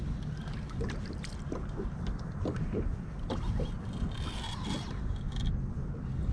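Small waves lapping and slapping against a fishing kayak's hull, with wind rumbling on the microphone and scattered small clicks and plops. A brief hiss rises about two-thirds of the way in.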